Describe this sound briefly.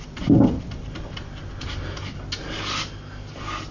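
Soft swishing strokes of a wet flat brush sweeping clean water across watercolour paper, wetting it all over before the first wash.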